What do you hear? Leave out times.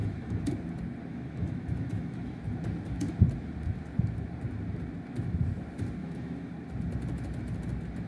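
Typing on a computer keyboard: irregular key clicks over steady low background noise.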